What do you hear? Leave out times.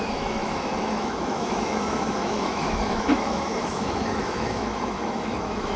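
Jeweller's soldering torch flame hissing steadily as it heats a silver joint to melt the solder.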